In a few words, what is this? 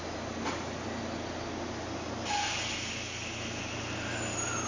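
electric train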